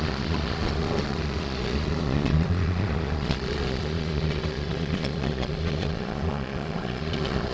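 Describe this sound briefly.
Takeuchi mini excavator's diesel engine running steadily under load with a steady whine, as it digs and roughs in a dirt bank; a few sharp clanks of the bucket.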